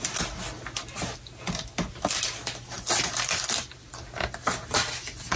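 Pages of a picture book being handled and turned by hand: faint, scattered paper rustles and light taps.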